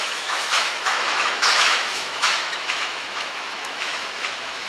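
A hand tap in a T-handle tap wrench scraping as it is turned down a freshly cut bolt thread in a steel wheel hub carrier, in several short strokes, clearing leftover swarf from the thread.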